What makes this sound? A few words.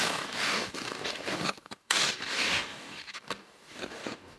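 snow shovel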